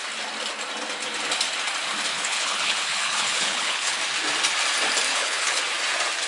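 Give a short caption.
HO scale saddle tank steam locomotive model running on its layout track, its small electric motor whirring and the train's wheels rolling on the rails.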